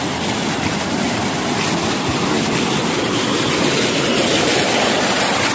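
Water in a channel beside a jungle path rushing steadily over a small weir: an even, unbroken rush.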